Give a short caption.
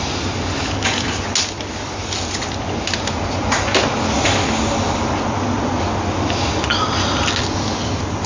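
Fresh almonds being opened by hand: several short, sharp cracks and clicks as the green husks and shells split, over a steady low background hum.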